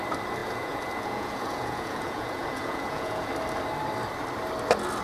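Desktop 3D printers printing, the closest an FLSun delta: a steady fan hum under short stepper-motor tones that change pitch as the print head moves. One sharp click about four and a half seconds in.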